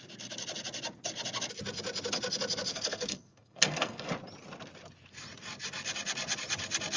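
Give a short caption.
Hand tool rasping on bamboo poles.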